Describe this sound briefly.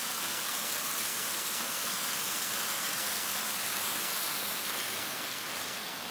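Small woodland waterfall splashing into a plunge pool.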